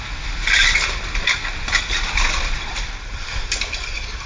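Scrapes and knocks of a caver moving through a tight rock passage, gear and boots rubbing and bumping on the rock, over a low steady rumble.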